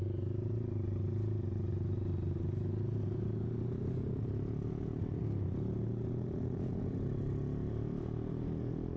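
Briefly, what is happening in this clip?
Honda Tiger's single-cylinder four-stroke engine running through a CJDW racing muffler, heard from the rider's seat while riding. It holds a steady drone.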